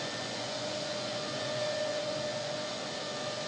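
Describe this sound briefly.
Single-spindle CNC wood router (Woodmaster WM-RT1325V) running a cut: a steady spindle whine over a continuous rushing noise.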